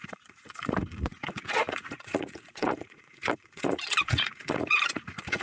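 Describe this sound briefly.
A knife sawing and cutting through a pumpkin's rind and flesh close to the microphone: many short scraping strokes in quick runs, with brief pauses between.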